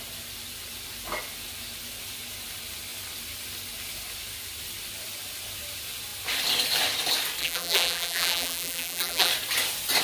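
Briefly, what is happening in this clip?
Clams in their shells tipped into a hot wok and stir-fried with a metal spatula: shells clattering and the spatula scraping the wok over a frying sizzle.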